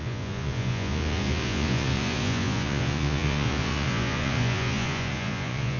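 Steady low rumble and hiss of background noise, growing a little louder about a second in.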